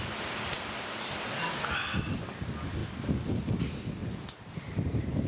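Wind buffeting a camcorder microphone: an uneven, gusting low rumble, with a few faint clicks.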